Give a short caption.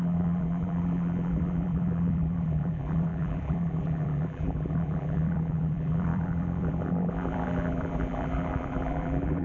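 Yamaha MT motorcycle engine and exhaust heard from the rider's seat while cruising, holding a fairly steady pitch with small changes.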